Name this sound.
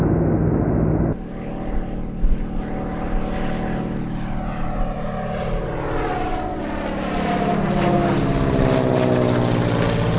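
airplane engine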